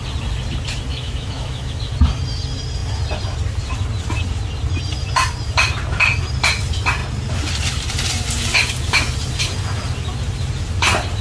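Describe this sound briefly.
Chickens clucking.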